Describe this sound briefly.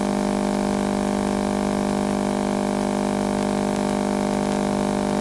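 A steady low hum made of many held tones, strongest in the low register, unchanging throughout.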